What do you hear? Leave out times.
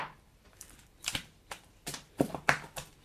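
Slime being kneaded and squeezed by hand, giving wet clicks and pops.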